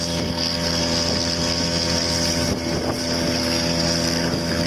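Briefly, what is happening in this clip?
Gamefisher 3.0 hp two-stroke outboard motor running at a steady speed, pushing the boat along.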